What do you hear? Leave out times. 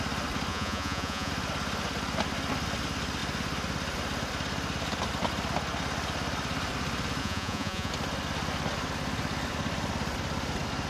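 The small engine of a 7¼-inch gauge Class 03-style miniature shunting locomotive running steadily as it hauls along the track, with a couple of brief clicks early in the run.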